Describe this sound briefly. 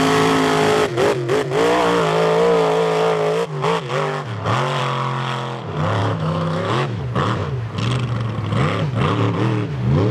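Mega mud truck's big engine revving hard, its pitch climbing and dropping again and again under full-throttle runs, with abrupt throttle lifts in between.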